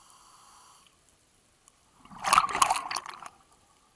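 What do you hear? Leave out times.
Scuba diver breathing through a regulator underwater.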